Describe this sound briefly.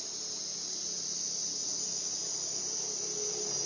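Steady high-pitched buzzing of an insect chorus in the forest canopy.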